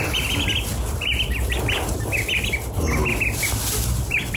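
A brood of mallard ducklings peeping faintly: short high peeps in quick runs of three or four, over a low steady hum.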